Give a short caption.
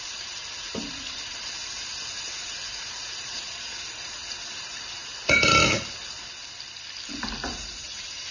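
Cubes of beef frying in butter and olive oil in a pot, with a steady sizzle.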